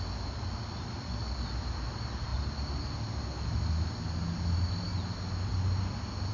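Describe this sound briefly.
Crickets trilling faintly and steadily at night, over a low steady rumble.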